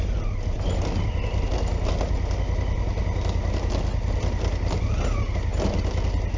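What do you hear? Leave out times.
Honda Africa Twin motorcycle riding along a rough dirt road, its engine running steadily with its note rising and falling a few times, under a heavy low rumble of wind and road noise on the camera microphone.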